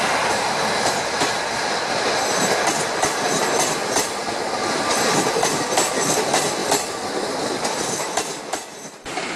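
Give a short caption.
A passenger train passing at speed, its wheels clicking over the rail joints.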